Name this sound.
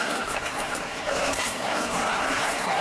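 dog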